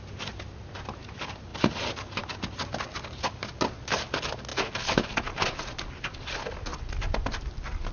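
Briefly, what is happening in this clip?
A horse's hooves crunching through crusted snow and slush at a walk: a run of uneven soft crunches and clicks.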